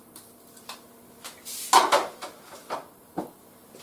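Kitchen handling noises: a few light knocks and clicks and one louder clatter about two seconds in, as a baking sheet of toasted corn taco shells is handled and set down.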